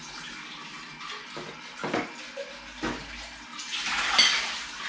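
Kitchen tap running in a steady stream, with a few light clinks of tableware as food is served from a pot.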